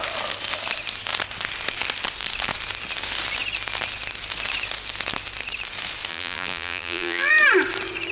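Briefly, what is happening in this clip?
Wild animal calls.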